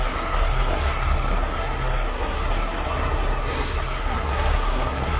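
Heavy diesel truck engine idling: a steady, deep drone with no revving.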